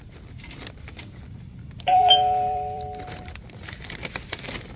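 A doorbell chime rings once about two seconds in: a bright higher note, then a lower one, dying away over about a second. Light clicks and knocks follow near the end.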